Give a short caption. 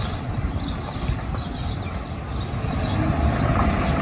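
Pickup truck driving slowly at a distance, a low, steady rumble of engine and tyres without sharp events.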